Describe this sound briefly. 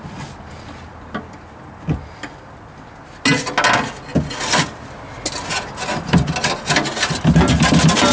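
Metal exhaust parts being handled and fitted: scattered clinks, knocks and scrapes of the new resonator pipe and its hardware.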